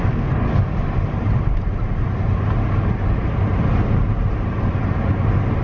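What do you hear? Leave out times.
Steady low rumble of a car driving, heard from inside the cabin: engine and tyre noise on a wet paved road.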